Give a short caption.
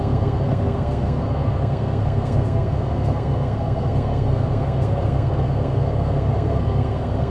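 Caterpillar C9 diesel engine of an articulated Neoplan AN459 transit bus, heard from on board.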